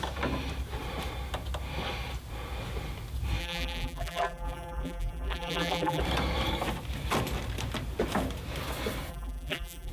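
Irregular clicks, clinks and light knocks of hand tools and metal fuel-line fittings being handled, with a few sharper clinks, over a low steady hum.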